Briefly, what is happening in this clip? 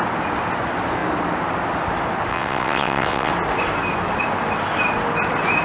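Strong wind rushing steadily over the microphone, with two brief dropouts to silence.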